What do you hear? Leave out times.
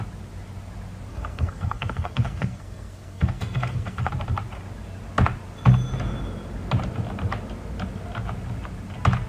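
Typing on a computer keyboard.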